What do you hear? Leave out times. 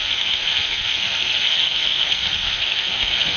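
GER Class Y14 0-6-0 steam locomotive blowing a loud, steady hiss of steam from its open cylinder drain cocks.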